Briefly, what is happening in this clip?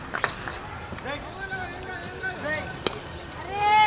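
Cricket players on the field shouting and calling out loudly as the batsmen run.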